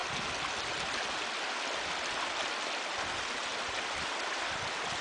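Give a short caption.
Steady rushing of flowing water, like a stream, with no pauses or changes.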